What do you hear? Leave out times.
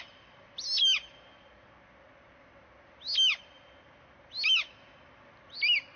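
Bald eagle calling.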